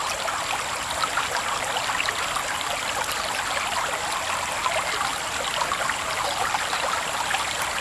乾溪, 埔里鎮成功里 - Flow sound
Stream, River scarce flow
Zoom H2n MS+XY
26 April 2016, 12:50